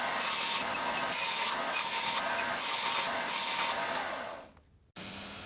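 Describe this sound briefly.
Small bench belt sander running, with a metal workpiece pressed against the belt in repeated short strokes, each one a louder grinding hiss.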